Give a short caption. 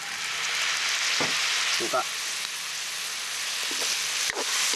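Pork innards sizzling in a hot metal wok as vinegar is poured in and they are stir-fried. The hiss swells as the liquid hits the pan.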